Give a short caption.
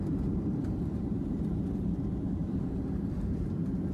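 Steady low rumble inside the cabin of a Boeing 737-700 rolling on the runway after landing: engine and wheel noise as the jet slows down.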